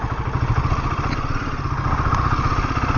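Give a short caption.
Royal Enfield Himalayan 450's single-cylinder engine running steadily at idle, its firing pulses even, with no revving.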